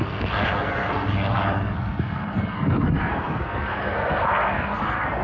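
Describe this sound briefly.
A single-engine piston warbird's engine drones steadily in flight with a deep, even tone, slowly fading as the aircraft moves away.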